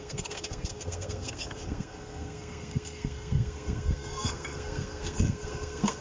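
Handling noise from an amplifier circuit board being lifted and turned over: scattered clicks, light knocks and rubbing. A faint steady hum runs underneath.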